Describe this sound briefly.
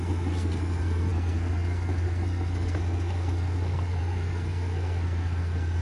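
Heavy diesel engine of earthmoving machinery running steadily with a deep hum.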